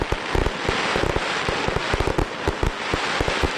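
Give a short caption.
Fireworks display.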